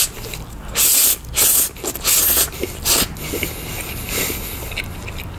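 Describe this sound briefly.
Close-miked eating of stir-fried instant noodles (Indomie Mi Goreng).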